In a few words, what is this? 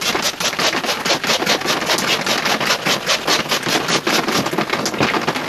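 spray bottle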